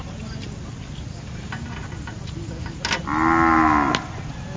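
A cow mooing once, a single drawn-out call of about a second starting about three seconds in, over faint background ticks.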